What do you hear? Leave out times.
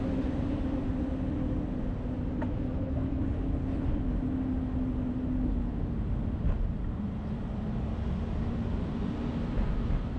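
Wind and ride noise on the microphone of a camera carried on a moving bicycle: a steady low rumble with a wavering low hum running through it.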